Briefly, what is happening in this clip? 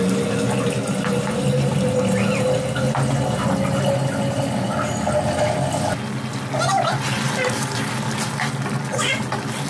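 Chicken kasha gravy simmering in a karahi: a steady bubbling, watery hiss with a few faint clicks and pops.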